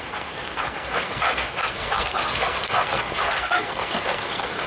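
Several dogs giving short whimpers and yips, over a patter of rustles and clicks.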